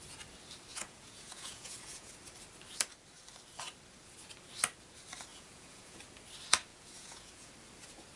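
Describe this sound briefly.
Paper trivia cards being flicked off a stack one at a time.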